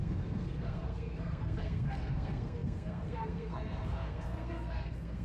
Soundscapes > Urban
TTC Subway Line 1 Ambience - Museum to Union
TTC Subway train ride from Museum to Union. Ambience, including next station announcements. Recorded with iPhone 14 Pro Max, on September 13 2025.
ambience, announcement, subway, toronto, transit, ttc, voices